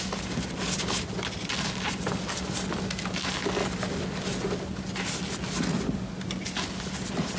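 Hands squeezing and crumbling lumps of dyed gym chalk in a bucket of loose chalk powder: faint, irregular soft crunches and hissing trickles of falling powder, over a low steady hum.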